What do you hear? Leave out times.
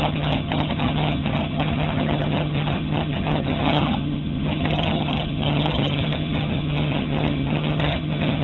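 Motorcycles running in street traffic: a loud, continuous engine rumble with no pauses.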